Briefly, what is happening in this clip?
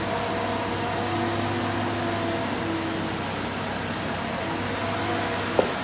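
Marine travel lift's engine running steadily with an even hum while the hoist is driven.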